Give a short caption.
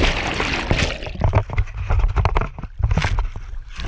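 Lake water sloshing and gurgling around a waterproof action camera that dips under and bobs above the surface: muffled underwater bubbling and rumble, broken by splashy bursts as it breaks the surface.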